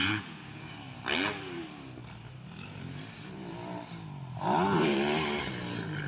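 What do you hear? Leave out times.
Motocross dirt bike engines revving up and down through the gears as they ride the track.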